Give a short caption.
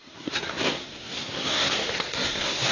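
Woven plastic sacks rustling and crinkling as they are handled and tipped out, with rice husks pouring from them in a rushing hiss and crackle of dry bamboo leaves underfoot.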